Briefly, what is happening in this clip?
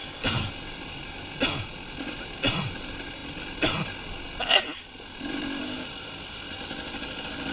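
Dirt bike engine running as it is ridden over a rough trail, revving up again and again.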